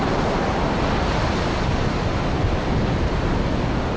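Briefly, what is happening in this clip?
Sea surf breaking and washing up a sandy beach, a steady rush.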